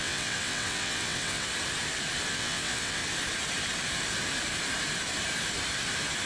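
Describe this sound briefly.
Steady hiss of a quiet room's background noise boosted for listening, with a faint steady high whine.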